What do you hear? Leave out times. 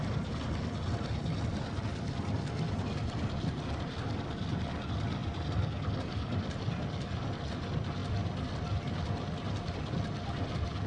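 Belt-driven milling machine running off line shafting, its gear cutter cutting teeth in a gear blank: a steady mechanical clatter and rumble.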